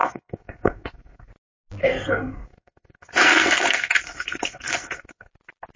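Handling noise around a stainless steel mixer-grinder jar: a quick run of clicks and light knocks, then two short rustling bursts, about two seconds and three and a half seconds in, the second the louder, trailing off into a few scattered clicks.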